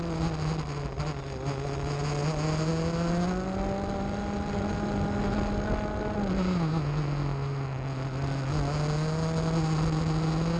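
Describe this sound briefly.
Rotax 125 cc two-stroke kart engine heard onboard at racing speed.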